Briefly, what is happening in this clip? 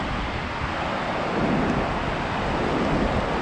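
Steady rush of river water pouring over a low concrete dam and running fast below it, with an unsteady low rumble of wind on the microphone.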